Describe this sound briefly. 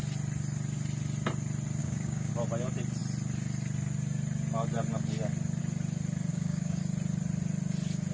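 A steady low machine hum.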